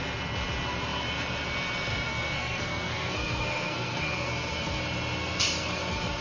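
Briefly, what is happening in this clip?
Roll-off truck hoisting a loaded steel dumpster onto its bed: diesel engine running under load with steady whining tones from the hoist.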